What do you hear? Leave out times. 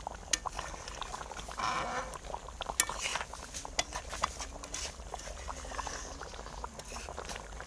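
Rohu fish curry simmering in a pan.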